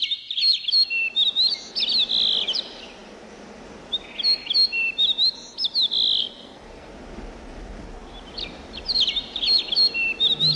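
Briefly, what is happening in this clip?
A bird singing in three phrases of quick chirps and whistled notes, with short pauses between them, over a faint steady background hiss.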